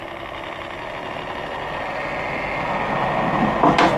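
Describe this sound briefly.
A cordless caulking gun's small motor runs steadily, driving polyurethane adhesive out of the tube, and grows gradually louder.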